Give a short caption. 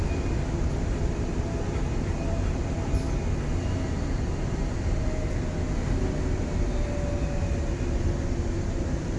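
Cabin noise inside a Queensland Rail NGR electric multiple unit running at speed: a steady low rumble of wheels on track, with a faint whine that slowly falls in pitch.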